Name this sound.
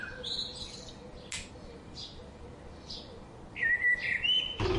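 toy tractor motor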